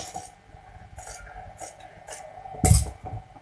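Tailoring scissors snipping through a paper pattern in several short, faint cuts, with a louder rustle and knock about two and a half seconds in as the cut strip comes free.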